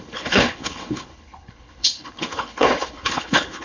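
A cardboard shipping box being opened by hand: scattered scrapes, rustles and knocks of cardboard as the taped flaps are pulled apart, with a short lull in the middle.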